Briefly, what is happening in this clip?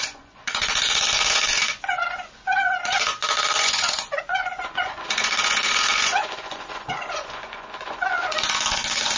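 Steel wood chisel scraping and paring wood out of a lock mortise in a door edge: repeated short rasping strokes with squeaky tones and a few sharp knocks, sped up by fast-forward.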